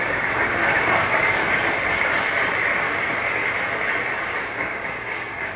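Audience applauding: dense clapping that begins abruptly and slowly tapers off.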